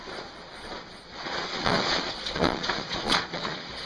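Sail cloth rustling and swishing as it is pulled and spread out over a woven plastic tarp, in irregular handling noises that pick up after about a second and a half.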